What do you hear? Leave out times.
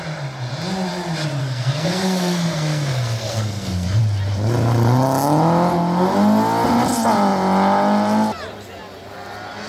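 Rally car engines revving hard through a tight junction: the pitch climbs and drops again and again with each gear change, lift and braking.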